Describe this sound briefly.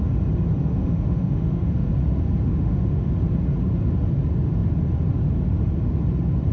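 Cabin noise of a Boeing 777-300ER at takeoff power, heard from a window seat over the wing. Its GE90-115B engines run with a heavy low rumble and a faint steady whine, from the takeoff roll into the climb after liftoff.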